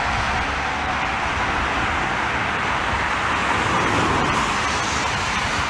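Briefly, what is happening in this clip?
Airbus A380's jet engines on a crosswind landing approach, a steady rushing noise.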